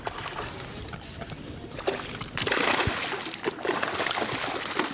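Hooked bass thrashing and jumping at the water's surface, a run of repeated splashes that grows louder about two and a half seconds in.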